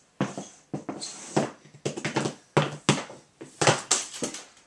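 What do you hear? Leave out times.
Hockey pucks being shot with a stick in a small room: dozens of sharp cracks and clatters as stick meets puck and pucks hit the mini net's metal frame, the wall and the floor. The hits come in quick irregular clusters of several, with short gaps between.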